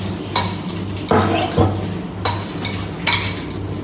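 Metal fork beating thick fritter batter in a ceramic bowl, clinking against the bowl about five times, the loudest clink about a second in.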